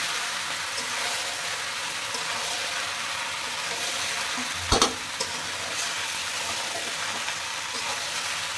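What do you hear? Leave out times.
Stir-fried noodles and vegetables sizzling in a metal wok over high heat while a metal spatula turns and scrapes them.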